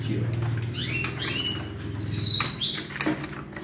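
Caged canaries chirping: a few short calls that slide upward about a second in, then a higher, clearer call about two seconds in. A steady low hum and a few light clicks run underneath.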